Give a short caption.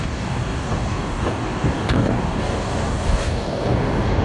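Steady rush of water pouring below a dam.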